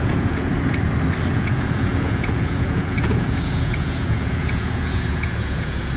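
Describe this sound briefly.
Car engine and road noise heard from inside the cabin while driving.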